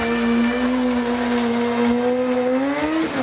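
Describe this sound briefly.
Sport motorcycle engine held at high revs during stunt riding. Its pitch stays steady.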